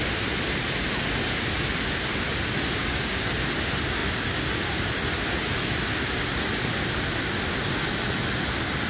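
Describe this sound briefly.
Fast mountain river rushing over rocks in white-water rapids: a steady, even roar of water.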